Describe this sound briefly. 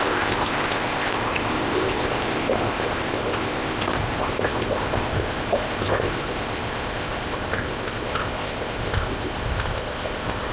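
Water drops pattering onto the surface of a pool.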